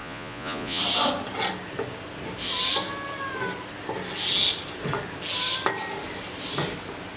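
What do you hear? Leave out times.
Metal spatula scraping fried okra out of a metal kadai into a bowl: repeated scrapes with several sharp clinks of metal against the pan.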